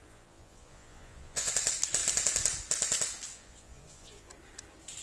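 Airsoft rifle firing two full-auto bursts, a rapid rattle of about a dozen shots a second: a longer burst of over a second, then a brief second burst after a short pause.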